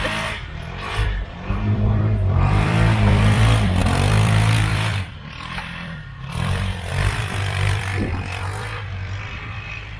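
Polaris Ranger crew-cab side-by-side's engine revving up and down as it spins donuts in snow, with a rush of spinning tyres and thrown snow. It is loudest from about one to five seconds in, then eases to lower revs with a smaller swell near the middle.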